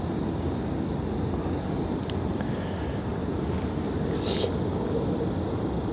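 Steady low rumble of road traffic going by. Faint high chirping, about four pips a second, comes and goes over it, with a brief rustle about four and a half seconds in.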